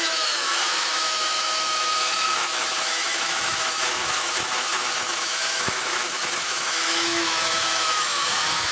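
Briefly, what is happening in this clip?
A few knocks.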